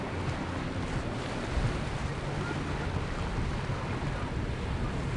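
Jet ski engines running at a distance under wind buffeting the microphone and the wash of waves, a steady mix with no single event standing out.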